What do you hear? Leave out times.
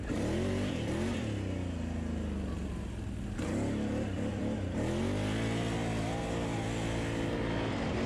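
Can-Am Renegade 800 quad's V-twin engine running under way, heard from on board, its pitch rising and falling repeatedly as the throttle is opened and eased over muddy ground.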